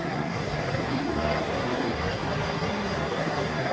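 Passenger ferry under way: its engine running with a steady low throb under an even rushing noise.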